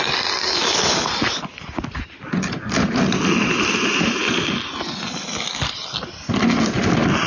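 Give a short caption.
Rustling, scraping and clattering as felt toy food and a small steel bowl are handled and knocked about close to the microphone, in a run of noisy bursts.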